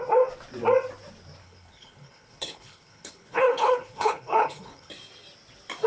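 A dog barking in short, sharp barks that come in clusters, about a dozen in all: a quick group at the start, one about half a second in, a run of four around three and a half seconds in, and a few more near the end.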